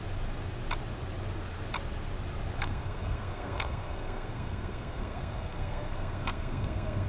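Computer mouse button clicking: about ten short, sharp single clicks spaced irregularly, roughly one a second and coming quicker near the end, over a steady low hum.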